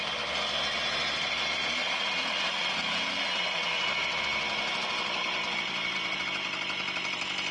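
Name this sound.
moped engine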